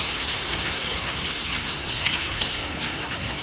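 Masala-coated fish pieces shallow-frying in hot oil in a frying pan: a steady sizzle with scattered small crackles.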